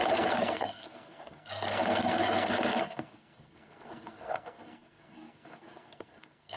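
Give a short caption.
Electric sewing machine stitching in four runs separated by short pauses.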